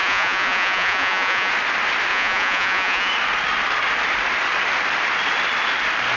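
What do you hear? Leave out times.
Large audience applauding steadily, without letup.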